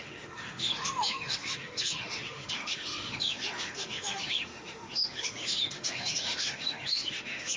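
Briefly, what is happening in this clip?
A flock of caged budgerigars chirping and chattering without pause, many short overlapping high calls.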